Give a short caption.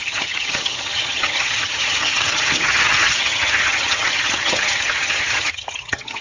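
Chicken pieces sizzling as they fry in hot oil in a pan, turned with a spatula.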